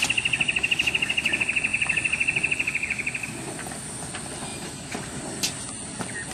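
An animal's high trill of about a dozen even pulses a second, lasting about three seconds and fading away, over a faint steady high whine and a few light clicks. The sound cuts off just before the end.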